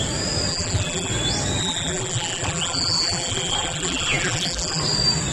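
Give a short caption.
Birds calling in the trees.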